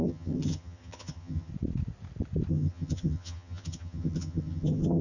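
Irregular metal clinks and rattles as gear is worked by hand at the end of a log, about eight sharp clicks over low rustling and thumps of handling.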